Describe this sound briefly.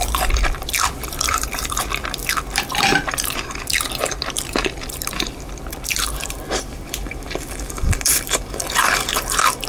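Close-miked biting and chewing of crispy fried chicken: the fried crust crunching and crackling with many sharp snaps as it is bitten and chewed.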